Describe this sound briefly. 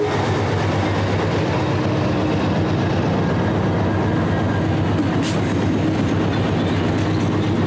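A Norfolk Southern freight locomotive's multi-chime air horn blowing the grade-crossing signal.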